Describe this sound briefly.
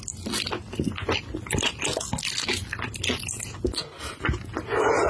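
Close-miked eating: biting into and chewing a sauce-glazed chicken drumstick, with many irregular crunching and crackling bites and chewing sounds, no talk.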